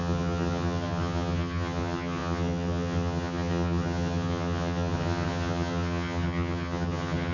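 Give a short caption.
Cessna 172's piston engine and propeller running steadily on landing approach, mixed with heavy wind rush on the microphone.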